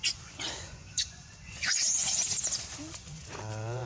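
Short, high animal chirps, twice in the first second and a half, then a dense high buzzy trill about two seconds in. Near the end comes a low, drawn-out voice-like sound that falls in pitch.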